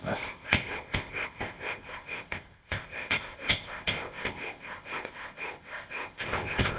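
Wooden masks being carved by hand: irregular knocks of a small axe chopping wood on a chopping block, with the scraping and rubbing of carving knives shaving wood.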